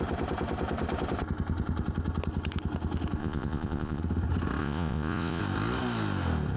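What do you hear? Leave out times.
A 1998 Yamaha TT-R250 Raid's 249cc air-cooled four-stroke single-cylinder engine running at idle through its original, unmodified stock exhaust.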